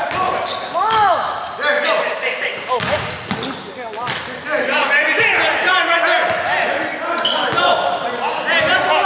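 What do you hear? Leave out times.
A basketball bouncing on a hardwood gym floor amid players' shouting, echoing in a large gymnasium.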